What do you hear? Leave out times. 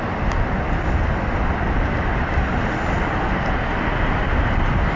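Steady rushing road noise of a vehicle driving, with no clear engine note.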